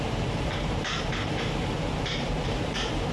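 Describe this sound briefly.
Steady hum of a kitchen ventilation fan with a low drone under it, broken by a few brief, sharp noises.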